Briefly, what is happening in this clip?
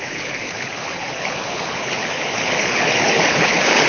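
Small sea waves washing against shore rocks.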